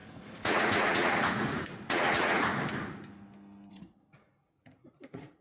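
Two bursts of full-automatic fire from a 9mm Uzi submachine gun, about a second apart, each lasting over a second and tailing off in the echo of an indoor shooting range. A steady low hum runs underneath and stops about three and a half seconds in.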